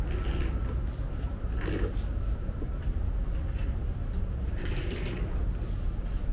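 City street traffic: a steady deep rumble of passing vehicles, with a thin steady tone that stops about halfway through and scattered short higher sounds over it.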